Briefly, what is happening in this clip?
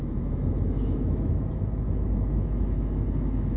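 Low, steady rumble of a car driving, heard from inside the cabin.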